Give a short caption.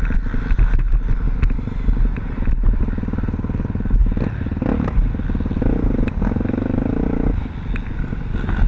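Motocross dirt bike engines running hard during a race.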